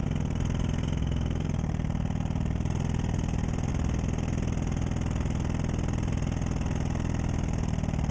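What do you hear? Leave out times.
Pneumatic jackhammer hammering steadily into concrete between saw cuts, a loud, rapid, unbroken chatter of blows that runs without pause.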